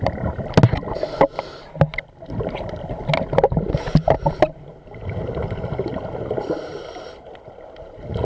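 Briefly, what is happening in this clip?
Scuba diver breathing through a regulator, heard through the action camera's waterproof housing.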